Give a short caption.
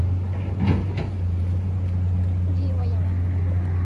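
An engine running steadily out of sight, a low hum at one pitch.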